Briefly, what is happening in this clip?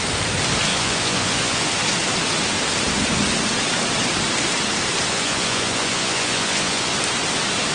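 Steady rain falling, an even hiss.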